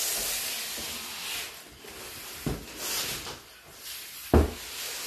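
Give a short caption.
Heavy cardboard boxes being shifted.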